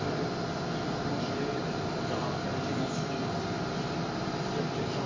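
Steady mechanical noise of workshop machinery running, even in level throughout.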